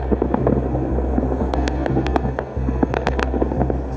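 Anti-aircraft gunfire over a city at night: many sharp, irregular cracks in quick succession, over a steady low hum.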